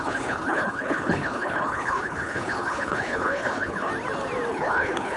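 A siren in fast yelp, its pitch sweeping up and down about four times a second and slowing into longer falling sweeps near the end, over background crowd noise from the rink.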